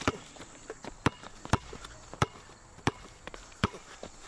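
A basketball being dribbled on a hard outdoor court: about seven sharp bounces at uneven intervals as the player works the ball.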